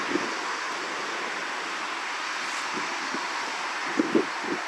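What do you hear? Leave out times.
Steady rushing outdoor background noise.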